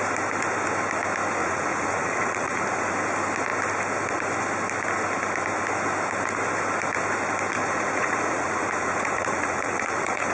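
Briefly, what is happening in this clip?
Nokia 1100 keypad being pressed while typing a text message with predictive text.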